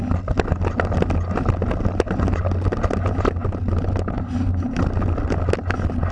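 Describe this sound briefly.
Mountain bike ridden fast down a dirt singletrack: a constant low rumble from tyres and frame over the ground, dotted with many small rattles and knocks from the bumps.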